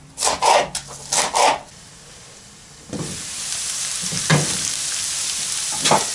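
Knife chopping green onion on a wooden cutting board, several quick strokes. After a short pause, onion and grated carrot frying in oil in a pan give a faint steady sizzle, with a couple of light knocks as the glass lid comes off.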